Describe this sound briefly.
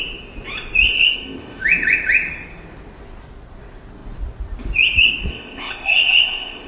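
Recorded bird chirps from a train-station speaker, the audible guide that marks stairs for vision-impaired passengers.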